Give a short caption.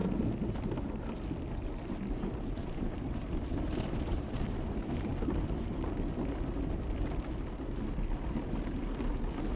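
Bicycle tyres crunching over gravel.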